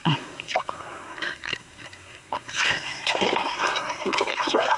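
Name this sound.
water splash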